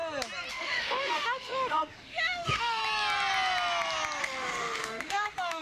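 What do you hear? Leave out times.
Children cheering and shouting together after a goal: many high voices overlapping.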